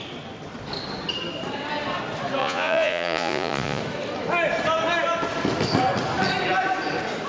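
Indoor basketball game: sneakers squeaking on the court, the ball bouncing, and players and spectators shouting as play moves up the floor, louder from about two and a half seconds in, with the echo of a large gym.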